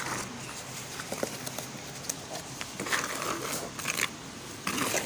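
Rustling and a few light clicks from a hand moving a small plastic doll chair inside a cardboard doll house, in three short bursts: one at the start, one about two and a half seconds in, and one near the end, over a steady low hum.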